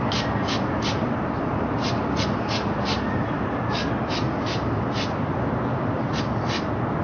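Aerosol can of black spray paint hissing in short bursts, about sixteen in quick groups of two to six, over a steady low background noise.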